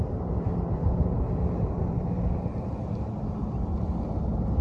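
Wind rumbling on the microphone, with a faint steady low hum underneath.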